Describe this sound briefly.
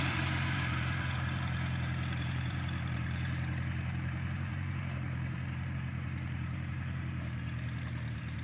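Massey Harris Pony tractor's small four-cylinder engine running steadily at a constant pace while pulling cultivator shanks through the soil.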